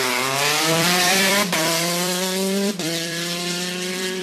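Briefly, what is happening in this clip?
Rally car engines at full throttle, revving hard through the gears.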